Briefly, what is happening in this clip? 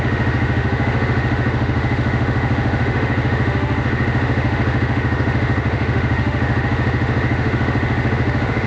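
Yamaha Kodiak 700 ATV's single-cylinder four-stroke engine idling steadily, the quad standing still.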